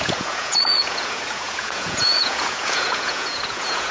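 Light, steady rain falling, a soft even hiss, with a few short high bird chirps and some faint knocks.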